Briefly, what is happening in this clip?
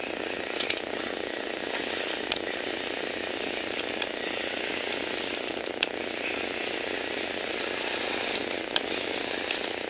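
Small electric motor driving a Lego Technic plastic gear train, running with a steady whir and scattered sharp clicks.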